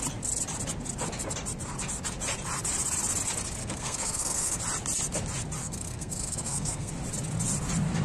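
Fingers rubbing and smudging pastel colour on drawing paper: a dry, scratchy scraping made of many short strokes, with two sharper clicks in the middle.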